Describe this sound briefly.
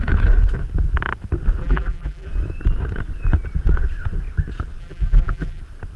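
Footsteps on a dirt trail strewn with dry leaves and twigs, with brush rustling and snapping against the person carrying the camera. It is an uneven run of thumps and sharp clicks, with no engine running.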